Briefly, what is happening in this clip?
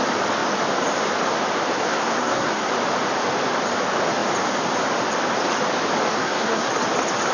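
Steady outdoor background noise, an even rush like running water.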